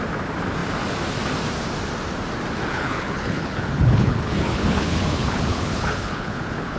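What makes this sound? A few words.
drone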